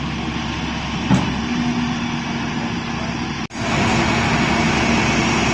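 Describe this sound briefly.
Flatbed tow truck's diesel engine idling steadily.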